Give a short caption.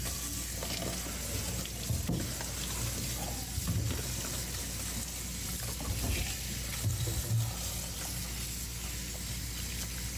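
Kitchen tap running into a plastic salad-spinner bowl as strawberries are rinsed by hand in a stainless steel sink.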